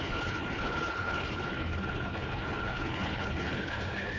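Boeing 747-200F jet engines running loud: a steady high whine over a dense rumble. The whine rises in pitch near the end.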